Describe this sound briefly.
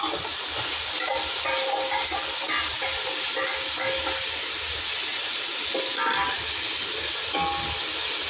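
Chicken pieces frying in oil in a metal pot, sizzling steadily, while a metal spoon stirs them and clinks and scrapes against the pot many times.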